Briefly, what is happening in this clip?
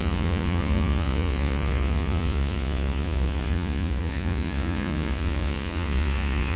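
Steady road traffic noise with the low rumble of motorcycle and car engines.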